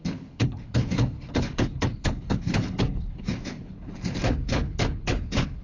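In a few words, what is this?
hammer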